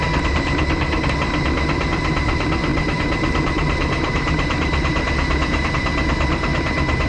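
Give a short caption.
Helicopter in flight, heard from inside the cabin with the door open: steady rotor and turbine noise with a constant high whine and a fast flutter.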